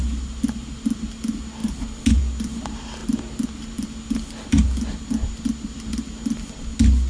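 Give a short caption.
Computer mouse clicks and keyboard taps while filling in a web form.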